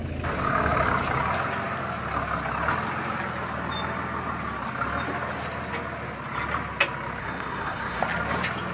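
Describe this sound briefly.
Four-wheel-drive vehicle engine running at low revs as it crawls over rocks.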